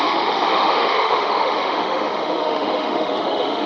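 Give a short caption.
Jet airliner engines making a loud, steady roar, first a Boeing 767-200 rolling out in reverse thrust after touchdown.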